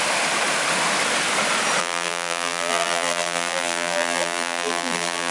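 Steady rush of water from the Pa La U waterfall's stream flowing over rocks into its pools.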